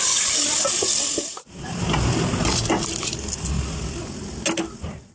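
Marinated chicken sizzling in a steel pot as a wooden spatula stirs it, cut off abruptly about one and a half seconds in. Then a low rumble with a few light clicks and one sharper clink near the end.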